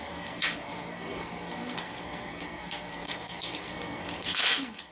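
Plastic-wrapped parcel being handled and opened by hand: a sharp click just over half a second in, a few light clicks around three seconds in, then a short, loud rustling tear of the plastic about four and a half seconds in.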